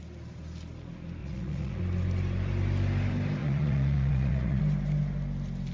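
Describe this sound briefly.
A motor vehicle drives past.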